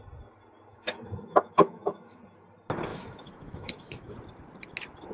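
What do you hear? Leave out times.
Handling noise from a baitcasting reel and small tools on a work surface.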